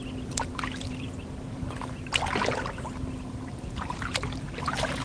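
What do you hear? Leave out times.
Irregular splashing and sloshing of shallow muddy water as hands grope in it for fish.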